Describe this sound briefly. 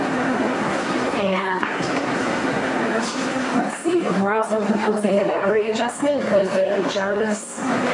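Continuous speech: a woman talking steadily into a microphone in a small meeting room.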